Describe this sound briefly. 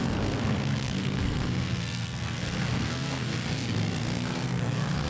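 Several small-car demolition derby engines running hard together, revving up and down again and again.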